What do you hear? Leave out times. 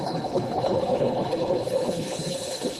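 Scuba diver's breathing through a regulator underwater: a rushing, bubbling exhaust of air.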